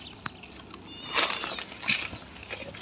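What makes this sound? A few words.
animal calls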